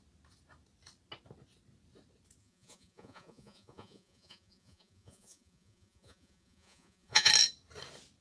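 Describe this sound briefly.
Scattered clinks and knocks of household objects being handled while tidying up.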